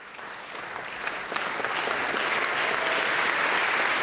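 A large chamber of legislators applauding in a standing ovation: the clapping starts up, swells over about the first two seconds, then holds steady and dense.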